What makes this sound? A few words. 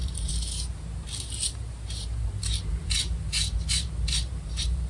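safety razor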